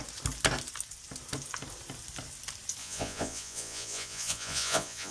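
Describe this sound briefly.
Bacon and onions sizzling in a frying pan, with many sharp, irregular pops and clicks, while a knife cuts into a plastic sausage package.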